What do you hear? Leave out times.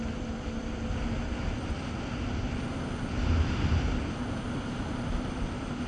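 Jet ski engine running steadily at cruising speed, a constant drone over a rushing haze of water and wind noise.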